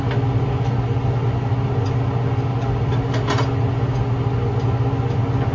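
Steady low mechanical hum from a running motor, with a light knock about three and a half seconds in.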